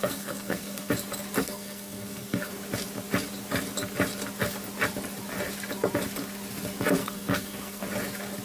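Hands mixing shredded cabbage, onion and carrot with mayonnaise in a stainless steel bowl, giving repeated short wet squishes, the loudest about seven seconds in. A steady low hum runs beneath and drops in pitch near the end.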